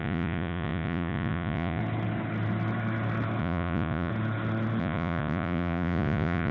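Outboard motor of a small boat running steadily at cruising speed, a constant hum over the rush of water from the wake.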